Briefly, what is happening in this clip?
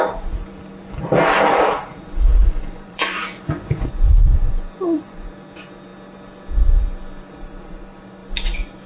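A metal spoon scraping and clinking against small glass jars as thick cheesecake filling is spooned into them. The scrapes and clinks come in separate short strokes, with a few soft knocks of jars on the counter.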